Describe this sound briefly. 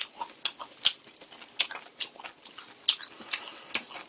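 A person chewing grilled pork belly close to the microphone: many irregular, sharp mouth and teeth clicks with wet chewing noise throughout.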